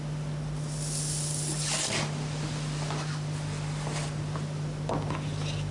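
A paper card slid across a wooden tabletop and picked up: a scraping rustle of about a second that ends in a sharp flick. A few light taps and rustles of handling follow.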